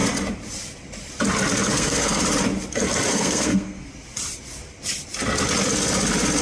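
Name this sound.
sewing machine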